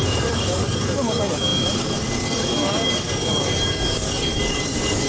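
Jet aircraft engines running, a steady rumble with a continuous high-pitched whine.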